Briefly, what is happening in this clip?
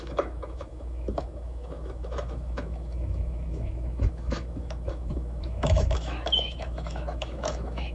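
Scattered scrapes, scratches and clicks from hands handling a disposable aluminium foil baking pan of cookie bars.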